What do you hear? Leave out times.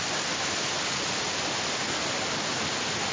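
Kuang Si waterfall: a steady rush of water pouring over its tiered cascades into the pools below.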